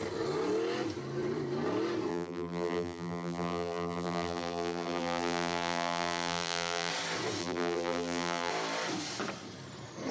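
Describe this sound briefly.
Formula Offroad hill-climb cars' engines revving hard, the pitch swinging up and down again and again as the wheels spin and throw dirt on the climb. A few separate runs follow one another.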